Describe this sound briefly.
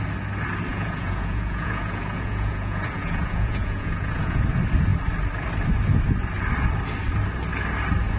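Industrial powder mixer running under its electric motor drive.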